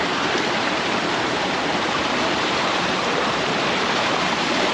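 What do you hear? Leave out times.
Steady rush of fast-flowing stream water, an even noise with no breaks.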